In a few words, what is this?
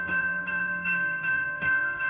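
crossing bell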